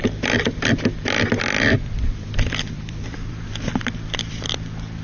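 Handling noise from a camera mounted on an RC transmitter as it is gripped and fumbled. There is a quick flurry of clicks and knocks in the first two seconds, then scattered single clicks, over a steady low hum.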